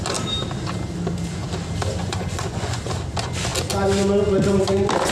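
Scattered metallic clicks and taps of a socket wrench working bolts on top of a car engine. A drawn-out call sounds in the background about three and a half seconds in and ends with a sharp knock.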